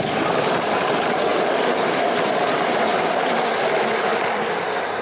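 Gauge 1 model train running past close by on garden-railway track: metal wheels rolling on rail, a steady, loud mechanical noise that swells just after the start.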